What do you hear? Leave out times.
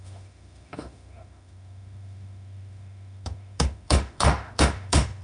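Hammer driving nails into cedar bevel siding boards.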